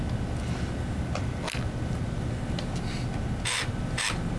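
Small electric motor and plastic gears of a student-built wooden robot running with a low steady whir as its wooden cage arm swings over a wooden ball. There is a click about one and a half seconds in and two short rubbing scrapes near the end.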